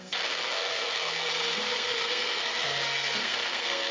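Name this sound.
blender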